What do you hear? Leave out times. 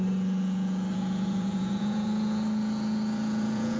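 Turbocharged pickup truck engines at full throttle on a drag strip. First a held high-rpm burnout.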